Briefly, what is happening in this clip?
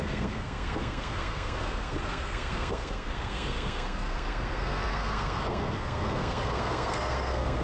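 Wind rushing steadily over the microphone of a bicycle-mounted camera, with the tyres rolling over block paving and road traffic passing.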